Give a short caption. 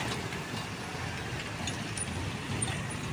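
Street traffic: motor vehicles running past.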